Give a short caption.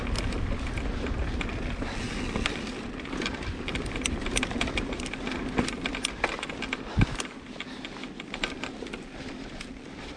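Mountain bike ridden along a dirt trail: a steady rush of wind and tyre noise with frequent rattles and clinks from the bike.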